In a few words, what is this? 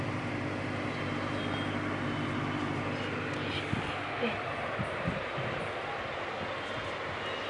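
aquarium pump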